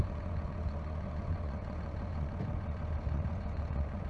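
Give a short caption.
John Deere 4955 tractor's six-cylinder diesel engine idling steadily.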